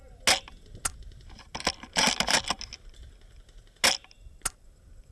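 Airsoft guns firing, including the Tokyo Marui VSR-10 spring bolt-action sniper rifle: sharp single cracks about half a second in, about four seconds in and again shortly after, with a quick cluster of several cracks around two seconds in.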